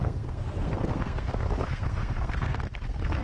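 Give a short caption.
Strong wind buffeting the microphone with a deep, gusty rumble, over the rush of water along the hull of a Tornado racing catamaran under sail.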